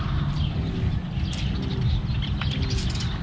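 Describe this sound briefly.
Birds calling from the marsh.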